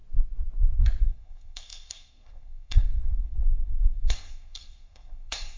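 Click-type torque wrench ratcheting in short strokes, a string of sharp clicks with low thumps from the pulls, as the oil filter housing cap is tightened to 18 ft-lb. A louder click near the end is the wrench breaking over at the set torque.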